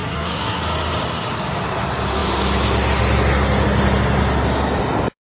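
A B-double semi-trailer truck driving past close by, its diesel engine and tyre noise growing louder as the trailers go by. The sound cuts off suddenly near the end.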